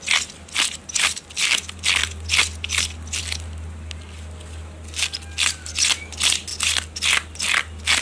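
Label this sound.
fish scaler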